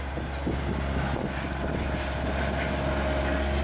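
Diesel engines of road-paving machinery, a backhoe loader and a small asphalt roller, running with a steady low rumble that grows louder, with a few light knocks and clanks over it.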